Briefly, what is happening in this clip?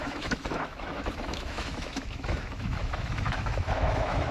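Mountain bike ridden over a dirt singletrack trail: tyres rolling and the bike rattling with many short clicks and knocks.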